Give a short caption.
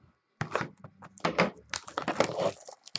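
Shrink-wrap plastic being torn and crumpled off a sealed trading-card box, a run of irregular crackles and rustles with short pauses.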